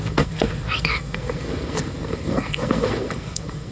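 A quiet room with a few faint clicks of objects being handled near the start and a brief soft whisper about a second in.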